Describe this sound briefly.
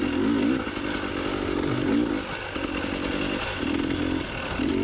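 Off-road motorcycle engine running under changing throttle, its pitch rising and falling constantly, as on a dirt bike ridden along a winding single-track trail.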